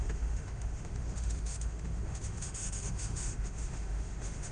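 Car driving slowly over a muddy, rutted dirt track, heard from inside the cabin: a steady low engine and road rumble. From about a second in there are bursts of crackling and spatter as the wheels throw up mud and water from the puddles.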